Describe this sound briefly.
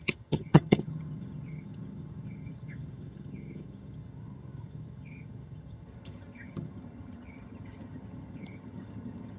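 Wooden pestle pounding garlic and chili into a wet paste in a wooden mortar.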